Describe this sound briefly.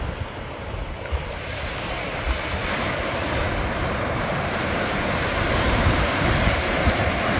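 Sea surf breaking and washing up a coral-rubble beach, swelling and easing in slow surges, with wind buffeting the microphone as a low rumble.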